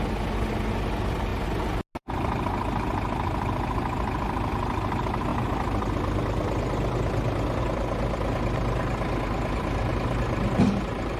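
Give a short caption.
Scania G450 truck's 13-litre inline-six diesel idling steadily, heard close to the chassis.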